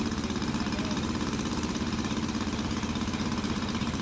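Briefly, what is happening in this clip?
Miniature in-line four-cylinder model engine, a hand-built replica of the Gipsy Moth aero engine, running steadily with a rapid even firing beat.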